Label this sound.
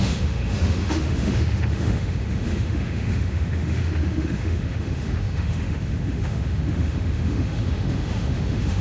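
freight train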